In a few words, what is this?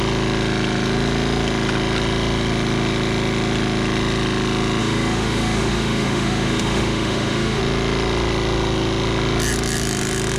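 outboard motor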